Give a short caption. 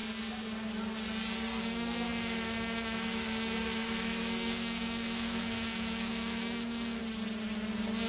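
Quadcopter drone's propellers and motors humming steadily, heard from the camera on the drone itself: one strong held pitch with a ladder of overtones, wavering slightly as the drone holds and shifts position.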